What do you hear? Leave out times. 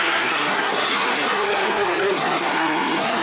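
Engines of a pack of Sportsman-class dirt-track race cars running at speed around the oval, several pitches layered together, rising and falling as the cars go past.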